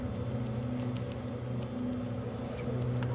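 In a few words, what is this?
bat detector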